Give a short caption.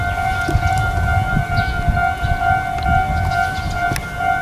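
Railway level-crossing alarm ringing: one steady high tone with a fainter overtone above it, which keeps going without a break.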